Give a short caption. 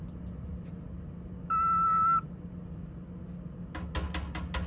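Male cockatiel chattering.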